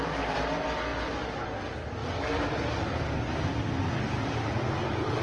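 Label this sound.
race car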